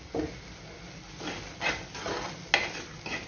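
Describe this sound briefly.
A steel spoon stirring and scraping thick masala in a clay pot while the masala sizzles in ghee.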